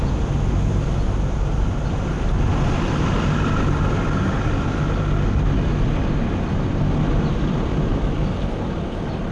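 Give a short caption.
Steady low rumble of wind and road noise from a bicycle ride.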